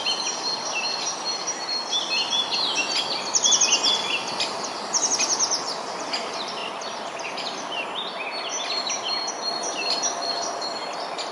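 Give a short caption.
Small birds chirping and singing in quick, repeated trills throughout, over a steady low rush of outdoor background noise.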